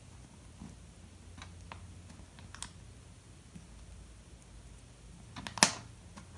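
Plastic Lego bricks clicking faintly as they are handled and fitted together, with one sharp snap about five and a half seconds in as a brick is pressed onto another.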